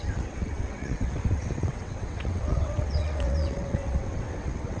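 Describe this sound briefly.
Outdoor rural ambience: birds chirping here and there.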